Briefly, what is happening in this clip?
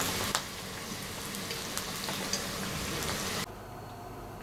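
Samosas deep-frying in hot oil in a wok: a steady sizzle, with a few sharp clicks of the metal slotted spoon against the wok as they are turned.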